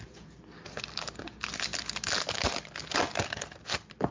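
A trading-card pack's wax paper wrapper crinkling and tearing as it is opened: a quick string of sharp crackles starting about a second in.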